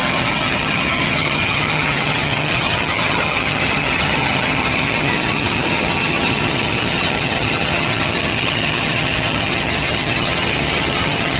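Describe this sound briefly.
Swaraj 855 XM and old Eicher 5660 tractors' diesel engines running flat out under heavy load as the two tractors pull against each other in a tug-of-war. The sound is a loud, steady engine drone that holds without letting up.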